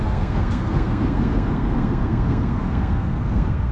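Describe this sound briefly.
A car driving slowly.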